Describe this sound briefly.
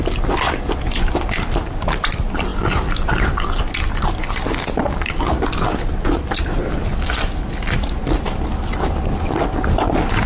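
A person eating marinated raw shrimp up close: sucking the shrimp and chewing, with many irregular sharp wet clicks and snaps throughout.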